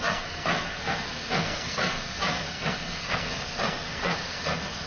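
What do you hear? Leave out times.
Steam locomotive approaching with a train.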